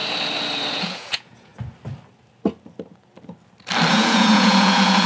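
Cordless drill drilling a missing hole into a part of an aluminum blaster kit. The motor runs steadily, stops about a second in, a few light clicks and taps follow, and it starts again, louder, near four seconds in.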